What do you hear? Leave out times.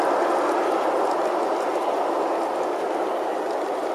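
G-scale model freight cars rolling past on garden railway track: a steady rumble of wheels on rail that grows gradually quieter, with faint clicking.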